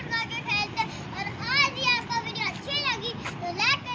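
Young girls' high-pitched voices, chattering and calling out while they play, over a steady low background noise.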